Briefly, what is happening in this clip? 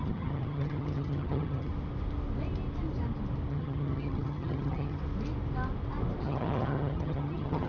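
Running noise of a moving electric passenger train heard from inside the car: a steady rumble of wheels on rail, with a steady hum underneath.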